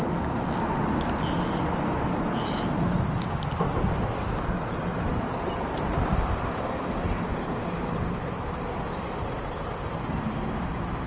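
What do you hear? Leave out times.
Steady low rumble of road traffic on the bridge overhead.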